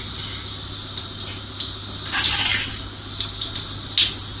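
Cooking oil heating in a wok on a gas stove, with scattered small crackles and a short sizzle about two and a half seconds in as the oil gets hot.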